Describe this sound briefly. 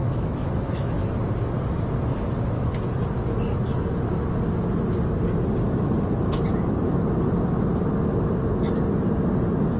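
Steady cabin roar of an Airbus A330-900neo on descent: engine and airflow noise heard from a window seat over the wing, with a few faint clicks.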